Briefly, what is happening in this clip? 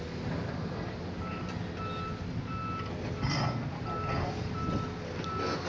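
Heavy diesel earthmoving machinery running.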